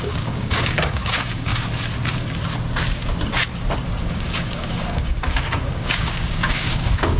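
A horse's hooves knocking and crunching in irregular steps as it backs down out of a horse trailer and walks on gravelly ground, over a steady low rumble of wind on the microphone.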